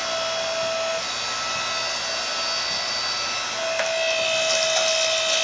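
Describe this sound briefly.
Yardworks 6.5-ton electric hydraulic log splitter running under load as its ram pushes electric motor stators against the wedge. It makes a steady whine.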